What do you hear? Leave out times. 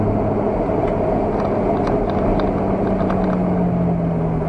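Car engine under steady load at track speed, heard from inside the cabin along with road and wind noise. Its pitch holds nearly level with a few brief breaks.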